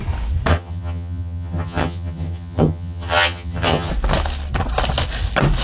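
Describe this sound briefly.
Clear plastic wrap on a sealed trading-card box being torn off and crinkled by hand, with irregular clicks and knocks from the cardboard box and a hard plastic card holder being handled.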